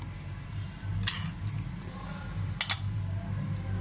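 A steel spoon clicking a few times against a glass bowl and grinder jar as soaked rice is scooped and tipped in, over a low steady hum.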